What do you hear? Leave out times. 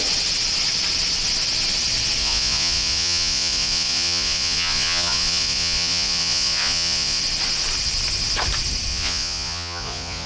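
Steady high-pitched insect chorus, with a scattering of small clicks and light water sounds from a basin of water.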